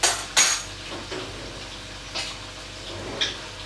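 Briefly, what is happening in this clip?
Scattered clinks and clatter of kitchen utensils and dishes being handled, spoons knocking against containers.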